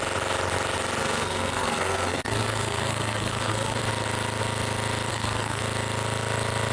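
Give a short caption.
Microcosm M12 miniature gasoline model engine running steadily with a fast, even mechanical chatter.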